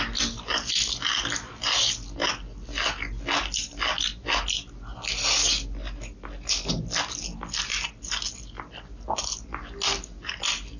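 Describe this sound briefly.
Close-miked eating sounds: a person chewing and biting mouthfuls of food, a steady run of short crunches and wet mouth clicks.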